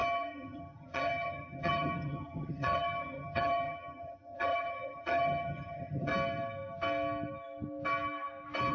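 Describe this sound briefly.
The Zandvoort Dorpskerk's church bell, rung by hand with a rope: the swinging bell's clapper strikes in an even, steady rhythm, each stroke ringing on into the next over a long, sustained hum.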